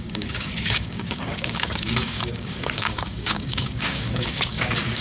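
Paper instruction leaflet being handled and its pages flipped, giving irregular rustles and crackles.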